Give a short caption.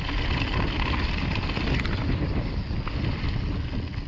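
Loud, steady wind noise on the microphone over mountain-bike tyres rolling fast on a packed dirt and gravel trail.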